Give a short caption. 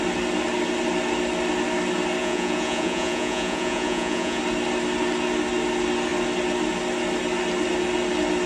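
Microwave oven: a couple of clicks.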